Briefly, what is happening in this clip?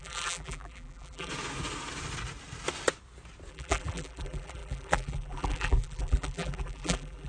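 Scraping, rustling and scattered knocks of a person crawling on hands and knees across loft boards and insulation.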